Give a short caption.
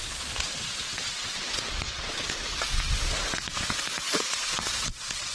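Bacon, onion and carrot sizzling in a frying pan over a wood campfire, a steady hiss broken by many sharp pops, with a knife stirring and scraping the pan.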